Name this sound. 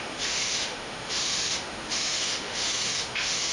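spray can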